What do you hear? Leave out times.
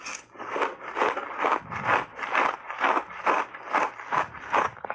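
Close-miked crunching of refrozen ice chunks coated in matcha and milk powder.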